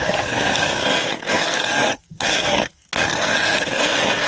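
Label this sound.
ice auger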